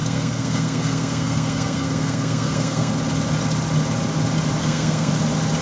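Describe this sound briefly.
John Deere C670i HillMaster combine harvester running steadily while harvesting wheat: engine hum and threshing machinery.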